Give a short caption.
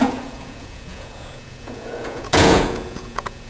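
Countertop microwave oven being handled: a few soft knocks and clatters.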